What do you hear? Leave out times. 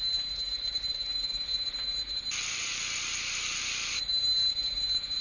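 Eerie high-pitched drone of a horror-film videotape soundtrack, two steady piercing tones held together.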